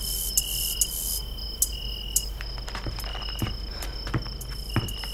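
Crickets chirping: a steady high trill with louder short bursts about once a second, and a few faint taps in between.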